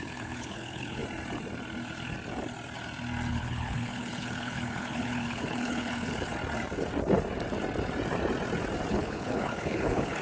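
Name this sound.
tractor engine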